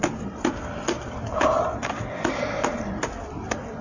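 Sharp, irregular clicks and pops from slime being squeezed and stretched by hand, about ten in four seconds.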